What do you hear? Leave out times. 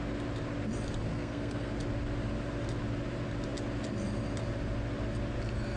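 Steady mechanical hum, with faint scattered ticks of pins being pressed into the planking of a model boat hull.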